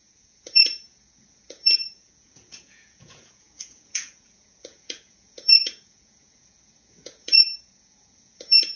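Handheld barcode scanner beeping on successful reads: five short high beeps at uneven intervals, each just after a click, with a few more clicks in between.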